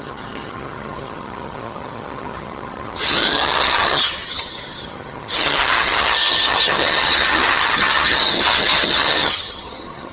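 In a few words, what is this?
air blower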